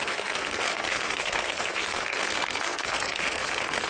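Studio audience applauding: dense, steady clapping from many hands.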